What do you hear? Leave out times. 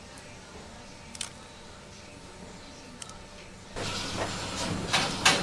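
Dairy milking-shed machinery.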